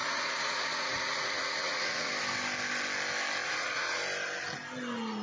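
Angle grinder fitted with a glue-stiffened cloth disc running at full speed and cutting through a bottle gourd. About four and a half seconds in it is switched off, and its whine falls in pitch as the disc spins down.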